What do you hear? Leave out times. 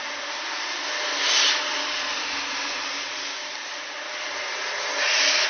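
A single-disc rotary floor scrubber running steadily with a motor hum as its brush works shampoo foam into a rug.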